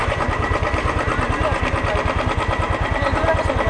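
Motorcycle engine running at low speed as the bike is ridden slowly, with an even, rapid pulsing from the exhaust.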